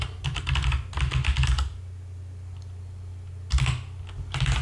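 Keystrokes on a computer keyboard: a run of quick typing, a pause of nearly two seconds, then more typing.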